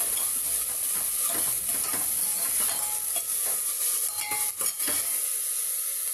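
Chopped onions and cumin sizzling in hot ghee in a pressure cooker, being stirred with a steel spoon that scrapes and clinks against the metal pot. A steady frying hiss runs under repeated spoon knocks and scrapes; the onions are being sautéed toward golden brown.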